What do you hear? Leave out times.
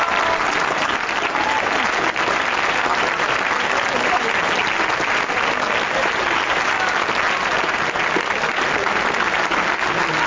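Sustained applause from a chamber full of Members of Parliament: dense, steady clapping with a few voices mixed in.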